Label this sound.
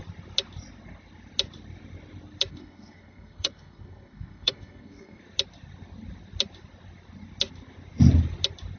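timer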